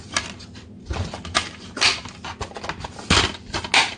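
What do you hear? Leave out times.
Plastic Blu-ray case being handled: a string of irregular clicks and snaps as the open case and its discs are worked by hand.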